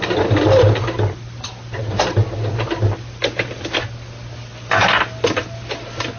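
Janome sewing machine stitching slowly in short starts and stops, with irregular ticking from the needle and cloth rustling as the fabric is guided under the foot. There is a louder rustle about half a second in and a sharp click about four and a half seconds in.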